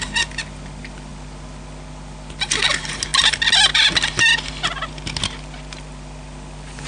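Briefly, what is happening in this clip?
Two 1:64 diecast Citroën models, a C4 and a DS4, turned and slid by hand on a tabletop: light clicks, scrapes and small squeaks of their little wheels and bodies on the surface.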